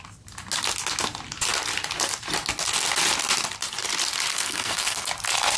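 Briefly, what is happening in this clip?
Packaging of a chocolate box being unwrapped by hand: clear plastic film and a metallic printed paper wrapper crinkling and tearing.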